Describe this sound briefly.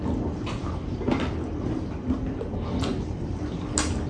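A person eating with his hands: wet chewing and lip smacks, irregular and close up.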